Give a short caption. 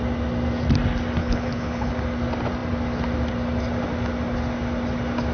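Microwave oven: a few short keypad beeps.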